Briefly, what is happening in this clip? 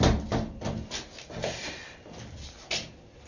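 A wooden toilet-stall door knocking and clattering as it is pushed open.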